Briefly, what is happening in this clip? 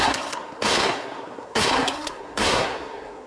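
DP-12 12-gauge pump shotgun firing.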